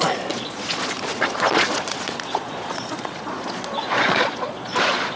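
Soil being scraped and tipped from a bucket back into the hole of a double-dug garden bed, with scuffing steps around it and a sharp knock about one and a half seconds in.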